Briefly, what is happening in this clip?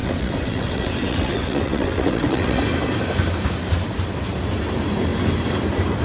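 Freight cars of a passing train rolling by at speed: a steady rumble of steel wheels on the rails, with the clickety-clack of wheels over rail joints.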